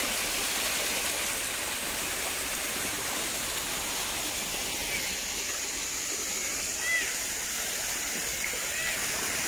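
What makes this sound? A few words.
waterfall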